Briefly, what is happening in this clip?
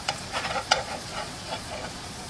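Veggie burger patties sizzling in hot oil in a nonstick frying pan.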